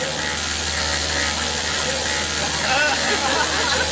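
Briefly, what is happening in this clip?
Steady low hum of a Van de Graaff generator's drive motor running under the chatter of a crowd in a hall.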